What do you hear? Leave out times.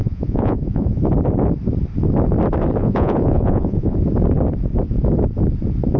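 Wind buffeting the microphone.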